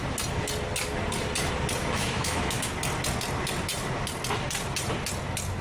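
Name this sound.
diesel locomotive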